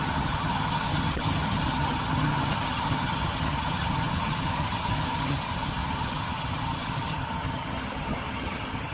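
Wind rushing over a handlebar-mounted camera's microphone and bicycle tyres rolling on asphalt while riding, a steady low rumble with a faint steady whine. One sharp click comes just under one and a half seconds in.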